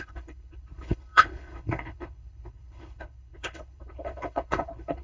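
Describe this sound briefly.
Scattered small clicks, taps and scrapes of hand work on an outboard motor's metal lower unit and midsection, with a faint steady hum underneath.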